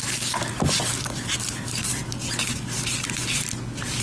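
Stack of sports cards in plastic sleeves being flipped through by hand: soft rustling and light clicks of card and plastic, with one sharper click about a second in, over a low steady hum.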